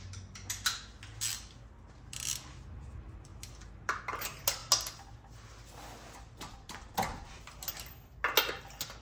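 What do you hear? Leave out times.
Metal hand tools clicking and clinking as a ratchet with a long socket extension works the spark plugs out of the engine. Irregular sharp clicks, some in quick runs.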